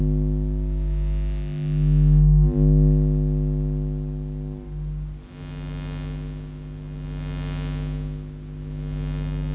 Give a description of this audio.
After recording the sound of the photobooth I decided to explore the secret sonorities of the electromagnetic waves moving inside this very small place. Recorded inside the booth with EDIROL R-09 and telephone pickup.